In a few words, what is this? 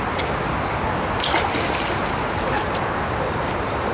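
outdoor ambience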